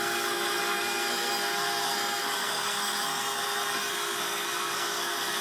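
Steady electric drone of a homemade CNC machine's small router spindle and dust-collection vacuum running, holding several constant tones with no change in pitch.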